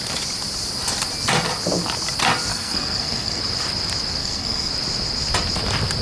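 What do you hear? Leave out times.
Insects chirring in one steady high-pitched drone.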